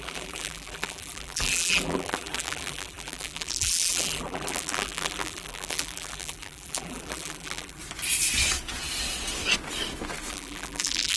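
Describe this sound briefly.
Hands crushing and crumbling dyed gym chalk blocks, with irregular crunches and soft crumbling of powder.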